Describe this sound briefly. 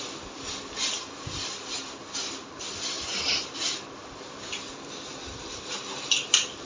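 Soft rustling and rubbing of cloth being handled: an irregular scatter of short scuffs.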